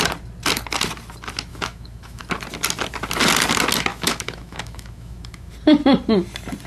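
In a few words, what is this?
paper bag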